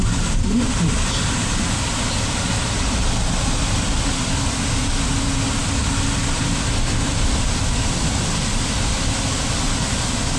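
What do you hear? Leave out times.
Inside a moving city bus: steady low rumble of the bus's engine and running gear with an even hiss of tyres on a wet road.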